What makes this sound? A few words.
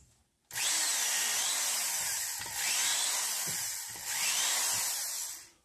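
electric drill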